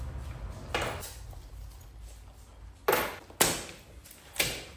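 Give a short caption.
Electric vacuum pump running with a steady hum, pulling vacuum on a resin-infusion bag over a carbon fiber layup.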